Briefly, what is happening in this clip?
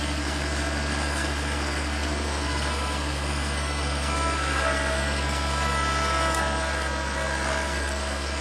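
Compact tractor engine running steadily while it works a front-end loader spreading a compost pile.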